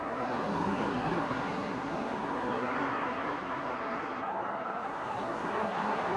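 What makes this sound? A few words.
vehicle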